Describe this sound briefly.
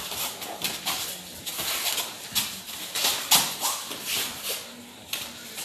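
Bare feet shuffling and stamping on foam mats and hands slapping skin as two grapplers hand-fight standing: irregular slaps and thuds.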